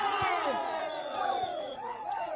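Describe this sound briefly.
A sharp smack.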